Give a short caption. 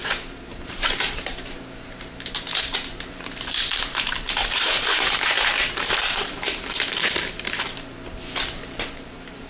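Foil wrappers of Panini Donruss Optic baseball card packs crinkling as they are handled and torn open by hand, in irregular bursts of rustling with a few louder bursts.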